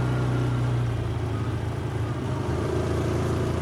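Low, steady engine hum of a motor scooter being ridden, easing slightly after about a second.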